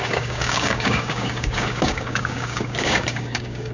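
Rustling and crackling handling noise as a hand-held camera is moved around floor framing in a tight space, with scattered clicks and one sharp knock about two seconds in, over a steady low hum.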